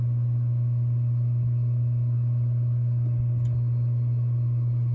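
Steady, loud low electrical hum with a buzzing edge, like an appliance motor running, unchanging throughout, with one faint click about three and a half seconds in.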